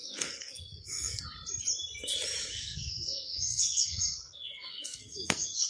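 Wild birds chirping and calling: many short high notes, some in quick falling runs, over a faint low rumble. A single sharp click sounds about five and a half seconds in.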